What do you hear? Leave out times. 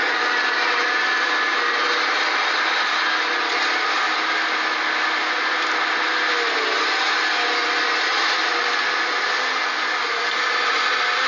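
Caterpillar 523B tracked feller buncher's diesel engine running steadily under load as the machine works, with sharp knocks and cracks scattered through it several times.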